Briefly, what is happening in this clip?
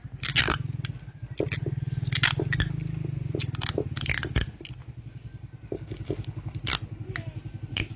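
Plastic grafting tape crackling and clicking as it is stretched and wound around a bonsai trunk to bind a graft, in irregular short snaps.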